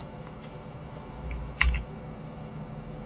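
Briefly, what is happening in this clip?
A few scattered computer keyboard and mouse clicks.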